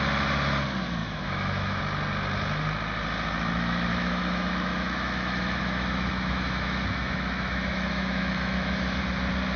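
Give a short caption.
Massey Ferguson 5710 tractor's four-cylinder diesel engine running while the tractor is driven.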